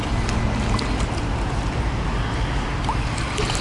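Steady low outdoor rumble with a few faint clicks scattered through it.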